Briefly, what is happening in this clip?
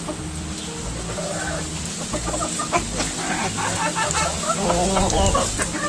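A flock of backyard chickens clucking and calling.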